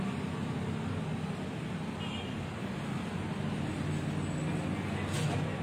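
Steady road traffic noise with engines running, and a brief louder sharp noise about five seconds in.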